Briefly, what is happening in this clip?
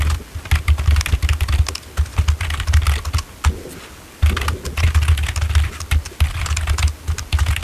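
Typing on a computer keyboard.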